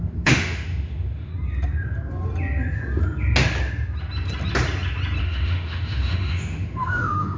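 A Chinese hwamei (Hongkong poksay) sings short whistled, gliding notes and a quick trill, broken by three sharp clicks, the first near the start being the loudest.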